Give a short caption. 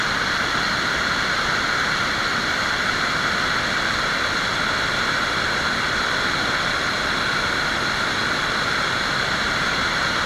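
Water rushing steadily over river cascades and rapids, an even hiss with no breaks.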